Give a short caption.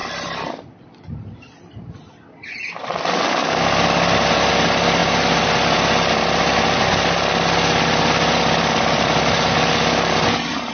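Electric sewing machine running at speed for free-motion embroidery, its needle stitching through hooped fabric.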